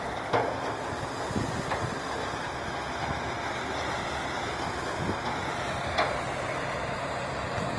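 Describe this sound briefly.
A sugarcane harvester and the tractor beside it running steadily.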